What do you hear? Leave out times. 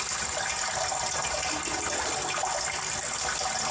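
Water draining out of a filled Jacuzzi Elite Series whirlpool bathtub.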